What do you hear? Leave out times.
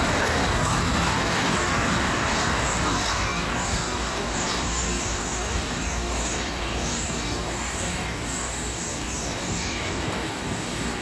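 City bus in street traffic, with a steady engine and road rumble.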